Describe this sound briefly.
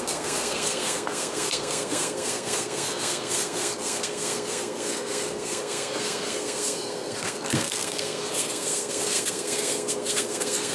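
Wooden rolling pin rolling out pizza dough on a plastic cutting board: faint rubbing and rolling.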